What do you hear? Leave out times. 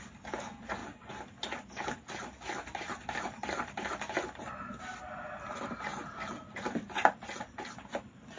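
A metal spoon scraping and clinking against a steel bowl as batter is stirred, in quick irregular strokes.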